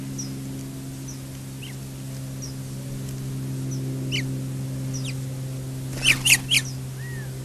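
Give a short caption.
Wild birds chirping and calling in short scattered notes.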